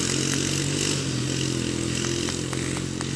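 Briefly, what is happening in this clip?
Small engine of a youth four-wheeler (ATV) running at a fairly steady speed, its note wavering slightly as it rides along.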